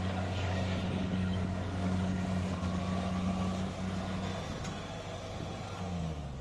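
Kubota DC-70G combine harvester's diesel engine running with a steady low drone, growing quieter over the last couple of seconds.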